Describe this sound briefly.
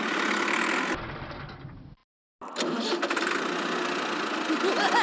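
Tractor engine running with a steady pulsing rumble.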